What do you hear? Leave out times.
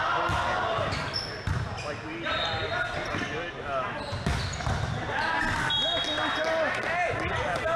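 Volleyball gym noise in a large, echoing hall: many players' voices overlapping.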